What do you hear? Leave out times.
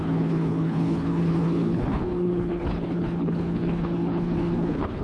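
Yamaha EX Sport WaveRunner's 1049 cc three-cylinder four-stroke TR-1 engine running under way.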